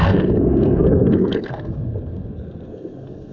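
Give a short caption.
A scuba diver's backward-roll entry into the sea.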